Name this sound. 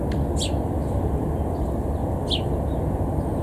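bird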